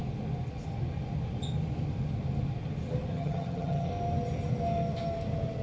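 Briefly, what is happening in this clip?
Interior running noise of a KSF C151B metro train: a steady low rumble of wheels on rail.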